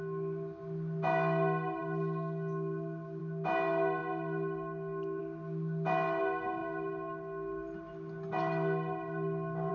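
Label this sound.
church bell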